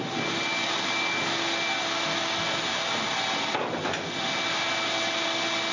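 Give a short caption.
Shop vacuum running steadily, its nozzle sucking debris off a steel pickup bed floor, with a few brief changes in its sound along the way.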